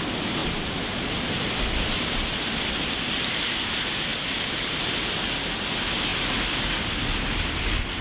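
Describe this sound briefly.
Heavy rain pouring down steadily on pavement and parked cars, with a low rumble coming and going underneath.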